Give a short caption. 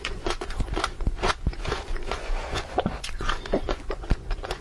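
Close-up crunching and chewing of powdery shaved ice dusted with matcha powder: a rapid, continuous run of crisp crackling crunches as mouthfuls are bitten and chewed.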